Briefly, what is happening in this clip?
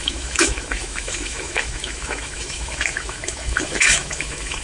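Egg bajjis deep-frying in hot oil in a steel kadai: a faint steady sizzle with irregular sharp crackles and pops from the oil.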